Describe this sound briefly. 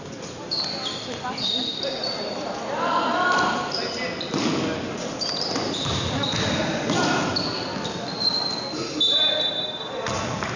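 Basketball game sounds in a large gym: sneakers squeak in many short, high squeals on the court floor while a ball bounces and players' voices call out, all echoing in the hall.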